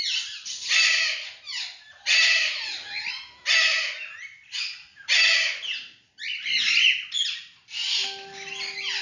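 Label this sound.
parrot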